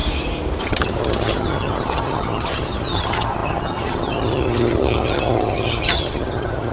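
Small birds chirping and calling repeatedly in high short notes over a steady low rumble, with a couple of sharp clicks.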